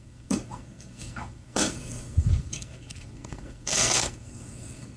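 Handling noises of a small plastic toy figure: a few light clicks and taps as it is turned in the fingers, with one sharp click. About four seconds in comes a louder, brief plastic scrape as the figure is set into a compartment of a plastic toy truck carry case.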